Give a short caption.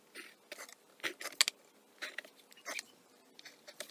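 Pencil drawing short lines along a plastic set square on drafting paper.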